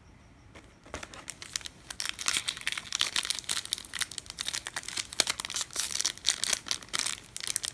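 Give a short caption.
Trading-card pack wrapper being torn open and crinkled: light scattered ticks.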